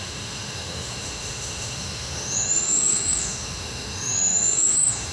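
Two high whistled calls rising in pitch, each about a second long with a quick drop at the end, after a short run of faint quick chirps, over a steady background hum.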